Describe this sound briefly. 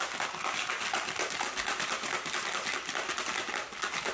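A bottle of whey protein drink being shaken hard by hand.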